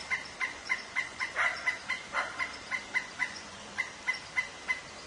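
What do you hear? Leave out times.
Pileated woodpecker calling.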